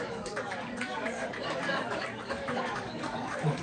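Several people talking at once, a murmur of overlapping audience chatter in a small room. Near the end, one man's voice starts speaking clearly over it.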